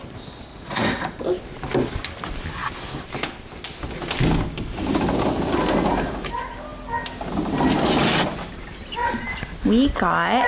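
A door being unlatched and opened to step outside: a sharp click about a second in, a lighter click a second later, then rustling handling noise as the door is pushed open and walked through.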